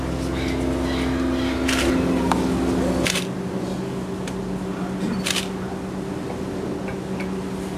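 A steady low motor hum with a few sharp clicks; the hum changes abruptly a little over a third of the way in, its deepest part dropping out.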